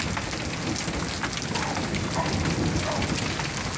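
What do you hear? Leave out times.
Thunderstorm: rain falling steadily.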